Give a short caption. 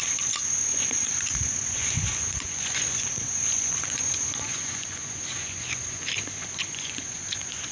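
Steady high-pitched insect drone, likely crickets, with irregular sharp snaps and crackles of footsteps through dry leaves and undergrowth.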